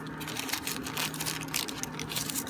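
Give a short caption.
Small clear plastic bead bags and a plastic box handled by hand: light rustling, crinkling and scattered small clicks. A steady low hum runs underneath.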